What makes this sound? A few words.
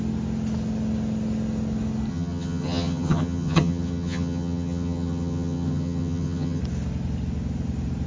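mechanical hum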